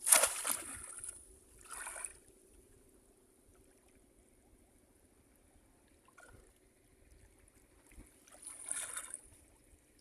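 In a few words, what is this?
water splashing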